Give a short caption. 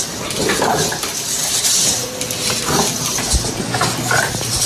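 Servo motors of a plastic-bodied quadruped robot dog buzzing as its legs move.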